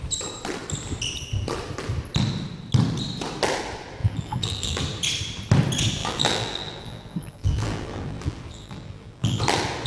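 A squash rally: the ball cracks off rackets and the court walls again and again, while court shoes squeak in short high chirps on the wooden floor.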